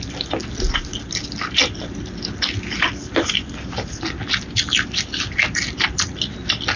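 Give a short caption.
Close-miked mouth sounds of someone eating rice noodles with pork: wet chewing, smacking and many small clicks.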